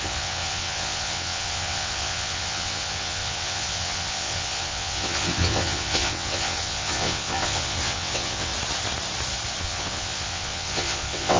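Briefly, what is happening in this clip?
Diced bacon, wet from having been frozen, sizzling steadily in a nonstick pan. A wooden spatula stirs and scrapes across the pan now and then, making brief knocks and scrapes.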